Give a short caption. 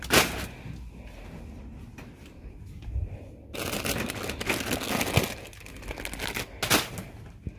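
Plastic snack packets crinkling in irregular bursts as they are handled and put into a wire shopping cart, with a few sharper knocks.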